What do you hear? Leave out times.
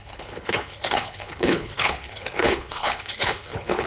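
Ice being bitten and chewed close to the microphone.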